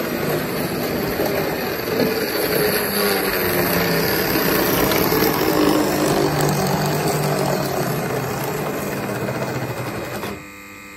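Märklin H0 model BR 515 railcar running on the layout, its small electric motor humming with a wavering pitch. It gets louder as it passes close in the middle, then cuts off suddenly near the end as the railcar stops, leaving a faint steady hum.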